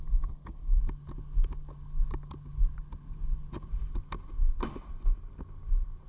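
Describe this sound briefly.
Loaded fishing kayak pulled along a paved path.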